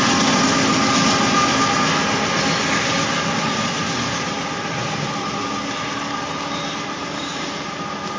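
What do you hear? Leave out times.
Norfolk Southern coil steel train rolling past: loaded flatcar wheels clatter steadily over the rails.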